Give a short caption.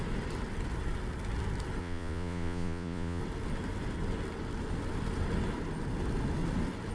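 Motorcycle running at steady road speed in the rain, under a constant rush of wind and wet-road tyre noise.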